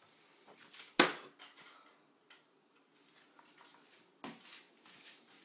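Kitchen cupboard door knocking shut about a second in, followed by two lighter knocks and clicks.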